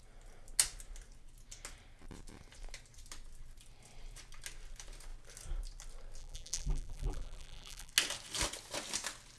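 Plastic shrink wrap on a DVD case being picked at with fingernails and torn open by hand, with scattered small crackles and clicks. Near the end comes a louder run of crinkling and tearing as the wrap is pulled off.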